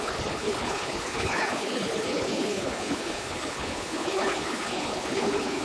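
Steady rush of water from a waterfall running after the first rains of the season.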